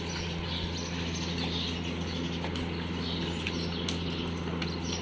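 A steady low hum with birds chirping over it, and a couple of small clicks near the end.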